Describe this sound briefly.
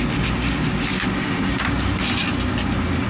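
A sheet of paper being folded and creased by hand on a tabletop into a paper airplane: scattered crinkles and small taps.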